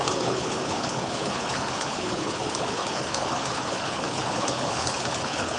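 HO-scale model freight train rolling past on the layout track: a steady rushing rattle of small metal wheels on rail, with faint, uneven clicks.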